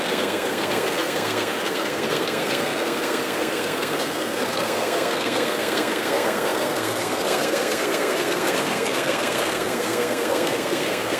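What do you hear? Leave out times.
Tinplate toy trains running on their layout track, a steady, unbroken running noise of small motors and wheels on metal rails.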